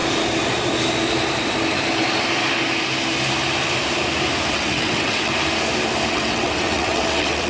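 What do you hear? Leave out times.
Fokker 50's turboprop engines running during start-up: a loud, steady turbine whine with propeller noise.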